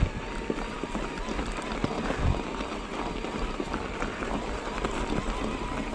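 Mountain bike rolling over a rocky dirt and snow trail: tyre crunch and frame and chain rattle over a steady rough noise, with a thump from a bump just after the start and another about two seconds in. A faint wavering whine runs under it.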